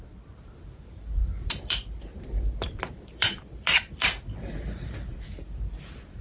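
A metal spoon clinking against a small ceramic bowl of wet cat food as the food is broken up, in a few sharp clinks with lighter taps between them, most of them bunched about three and a half to four and a half seconds in.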